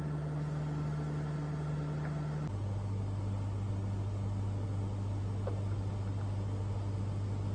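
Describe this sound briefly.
Drink-making at a bubble-tea counter over a steady hum of café machines.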